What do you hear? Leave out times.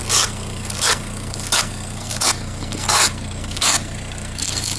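Snow being cleared off a car with repeated sweeping strokes across the glass and roof.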